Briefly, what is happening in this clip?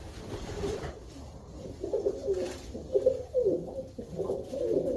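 Alföldi-Körösi tumbler pigeons cooing, one low falling phrase after another, overlapping and running on without a break.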